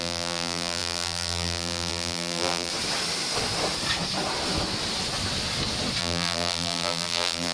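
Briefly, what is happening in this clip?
High-pressure washer jet hissing steadily as it blasts the engine and the underside of a tilted truck cab, with water spattering off the metal.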